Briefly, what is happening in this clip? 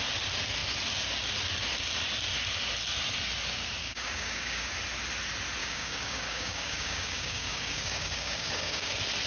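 Kato N-scale model train rolling along the track, a steady hiss of wheels and motor.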